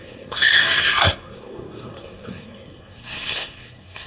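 Plastic bubble wrap crinkling and rustling as a large sheet is handled, loudest for about a second near the start and ending in a sharp snap, then a fainter rustle later on.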